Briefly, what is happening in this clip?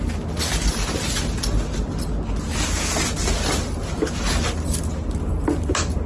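Rustling and crinkling of protective wrapping as a handbag strap is unwrapped by hand.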